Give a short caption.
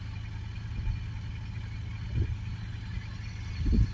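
A car engine idling steadily, warming up after a cold start in the frost, with a few short dull thumps over it.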